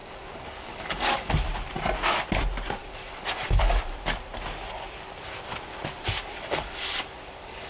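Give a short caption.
Pieces of wood and lumber knocking and clattering as they are picked up and dropped onto a pile: a string of separate wooden knocks at irregular intervals.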